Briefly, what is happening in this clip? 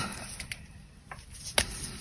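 A few sharp clicks and light handling noise as paintbrushes and a plastic brush pot are picked up and put down, while a new brush is chosen.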